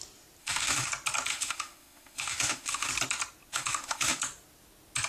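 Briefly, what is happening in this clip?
Typing on a computer keyboard: four quick runs of key clicks with short pauses between them.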